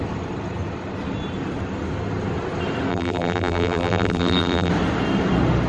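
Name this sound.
rumble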